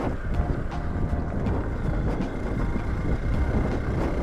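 Hero Xpulse 200 4V's single-cylinder engine running while the motorcycle is ridden over a rocky riverbed track, with a dense, steady rumble and some wind noise on the microphone.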